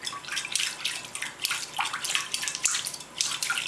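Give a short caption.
A corgi digging with its front paws in a full water bowl: rapid splashing and scraping, with the bowl clattering on the tile floor. There is a long bout.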